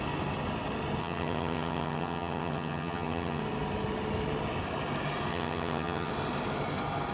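Hydraulic pump and motors of a 1:14.5 Wedico CAT 345D LME RC excavator whirring steadily as it digs, with a couple of faint clicks in the middle.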